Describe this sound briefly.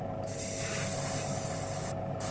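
Airbrush hissing as it sprays paint, over the steady hum of its air compressor.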